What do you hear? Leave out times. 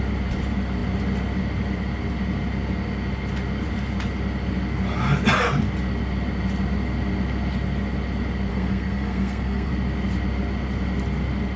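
Steady electrical or mechanical hum with a constant high whine, the background noise of a room recorded at night.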